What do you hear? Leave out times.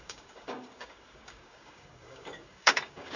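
Bicycle being lifted and fitted into the back of a car: a string of separate knocks, clanks and rattles of the bike against the vehicle.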